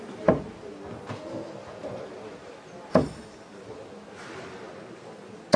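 Three steel-tip darts thudding one by one into a Winmau Blade sisal bristle dartboard, about two and a half seconds apart.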